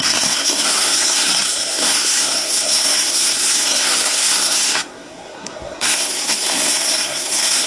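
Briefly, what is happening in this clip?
Flux-core MIG welding arc from a Bestarc multiprocess welder, sizzling and crackling steadily as a bead is laid on steel, with a faint steady whine underneath.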